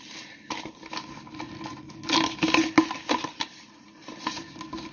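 A cardboard toy box being handled and opened by hand: rustling, scraping and light clicks of the card as the flap comes open, busiest about two to three seconds in.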